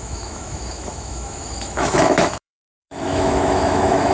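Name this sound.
insects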